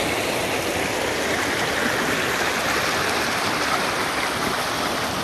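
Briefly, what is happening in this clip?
Creek water rushing over rock ledges and small cascades, a steady splashing rush.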